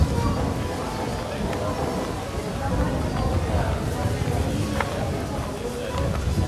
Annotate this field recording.
around this area restaurants and bars are known for fado performances. a lady and the owner of the place sing for the customers. recording from the street across the restaurant.